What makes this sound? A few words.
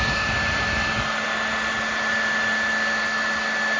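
blower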